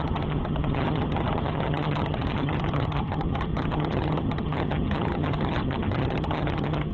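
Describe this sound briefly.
Freight cars rolling slowly past on a spur line: a steady rumble of steel wheels on the rails with irregular clicking and clacking from the wheels over the track.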